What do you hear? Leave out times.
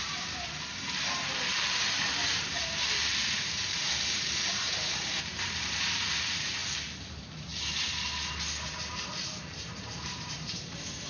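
Pork steak sizzling as it sears in hot fat in a shallow metal pan.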